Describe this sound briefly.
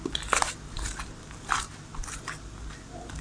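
Freshly mixed homemade white slime being kneaded and pulled by hand on a tabletop: faint, irregular sticky squelches and small crackling pops as the wet mass is squeezed and torn apart.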